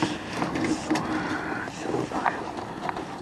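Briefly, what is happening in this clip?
Handling noise from a landing net holding a freshly caught trout on a plastic boat deck: rustling mesh with scattered clicks and knocks.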